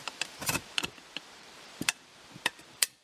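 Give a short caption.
Hand hacksaw working at the steel socket of a broken shovel, giving uneven strokes with sharp, irregular clicks and knocks of the blade and frame against the metal.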